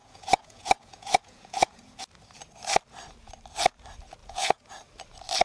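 A large knife chopping a red onion into slices on a round wooden chopping board: a run of sharp knocks, about two or three a second, as the blade cuts through and strikes the wood. Near the end the chopping stops and a steady low rumbling noise takes over.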